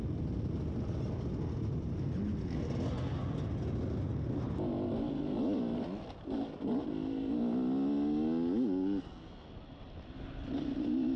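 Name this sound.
motorcycle engine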